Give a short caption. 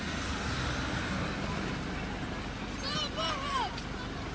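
Shouting voices over a steady rumbling noise.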